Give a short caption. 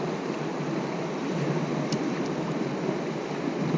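Creek water running steadily over a shallow, stony riffle.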